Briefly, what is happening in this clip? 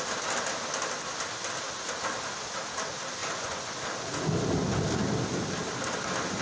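Heavy rain pouring steadily.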